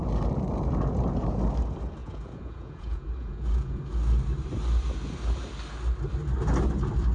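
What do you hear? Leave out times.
Steady low rumble of a moving cable car gondola.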